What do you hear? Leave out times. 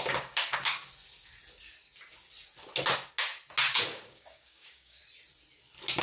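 A thin plastic drinking bottle with needle-pierced holes, squeezed again and again to squirt jets of water onto potting soil.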